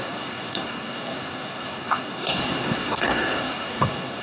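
Scattered faint clicks from a computer keyboard and mouse, about nine in all, several bunched together past the middle, over near silence.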